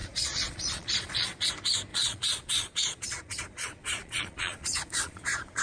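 Young greater coucal begging for food: a rapid, even run of short hissing calls, about four a second.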